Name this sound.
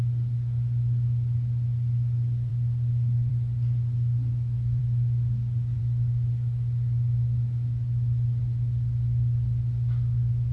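hum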